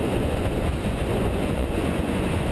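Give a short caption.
Steady, loud wind and road rush from a BMW F650GS motorcycle at cruising speed, its engine blended into the noise.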